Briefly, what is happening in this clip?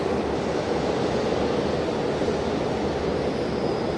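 São Paulo Metro Line 1 train running through a concrete underground station with steady, loud wheel and rail rumble.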